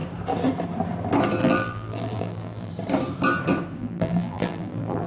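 A string of light knocks and clinks on a stainless steel pot as fried gulab jamun balls are dropped by hand into sugar syrup, a few of them ringing briefly.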